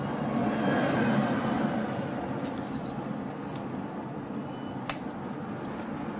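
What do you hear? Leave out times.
Light clicks and rattles of small plastic and metal parts being handled as the idle air control valve and its wiring connector are worked loose from the throttle body.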